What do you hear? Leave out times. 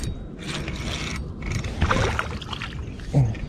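Fishing reel being cranked as a small bass is wound in and lifted from the water, the reel's gears whirring and clicking.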